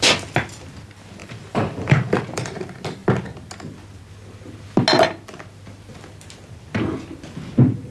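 A leather Gladstone bag being handled and opened: a series of soft knocks and sharp clicks from its clasp and contents, the loudest a little past halfway.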